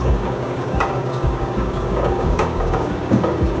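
A thermometer stirring freshly mixed photographic fixer in a mixing tank, knocking sharply against the tank twice, about a second in and again past halfway, over a steady low hum.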